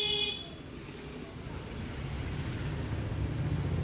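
A vehicle horn toots briefly at the very start, then the low rumble of traffic builds and holds.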